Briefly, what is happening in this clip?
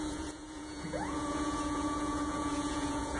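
AXYZ 6010 CNC router running a program: its 5 HP HSD spindle holds a steady whine while the axis drive motors whine up in pitch, hold, and wind back down as the gantry makes several moves.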